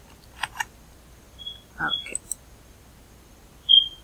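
A few faint clicks of a computer keyboard and mouse, with short high beeps about two seconds in and a louder one right at the end.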